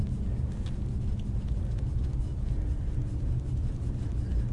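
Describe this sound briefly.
Soft-tissue scraping tool drawn over the skin of the back and shoulder: faint scraping strokes with a few light clicks, over a steady low hum.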